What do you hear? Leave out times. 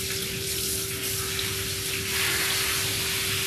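Water spraying steadily from a garden hose nozzle onto a dog's legs and paws, splashing on the tile floor.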